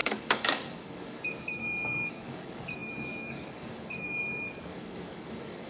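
Matrix treadmill console beeping as the belt is started: one short beep, then three longer beeps on the same pitch about a second apart. A few sharp clicks come just before the beeps.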